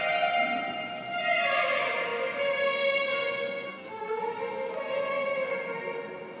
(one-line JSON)
{"title": "Kreuzberg, Berlin, Deutschland - Zwischengeschoss mezzanine Moritzplatz", "date": "2017-06-06 14:30:00", "description": "Technically, this is not a good recording: I had a crackling paper bag in my arm, just an iphone to record and no headphones. The wind of the subway blows into the microphone, but it shows well the atmosphere of the Berlin intermediate worlds.\nUnder the Moritzplatz is a flat round intermediate floor with four entrances and exits, which serves as a pedestrian underpass and subway entrance. I walk around without a goal. A woman with a heavy shopping basket crosses the hall, quietly booming. I accompany her a little. Her murmuring singing overlaps with the clarinet. The clarinetist sits near the subway entrance leaned at a column and plays whenever people appear - in between, he pauses. Sometimes very long pauses (in this recording the breaks are very short). He always plays the same riffs. The reverb is impressive. Few people go and come from all directions. Only when a subway arrives the hall suddenly is full. Almost nobody stops here - there is nothing else to do but exit.", "latitude": "52.50", "longitude": "13.41", "altitude": "34", "timezone": "Europe/Berlin"}